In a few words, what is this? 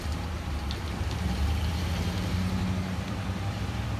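truck engine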